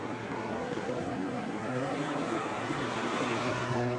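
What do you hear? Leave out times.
Road traffic: cars driving across the railroad crossing, with engines accelerating away, making a steady traffic noise.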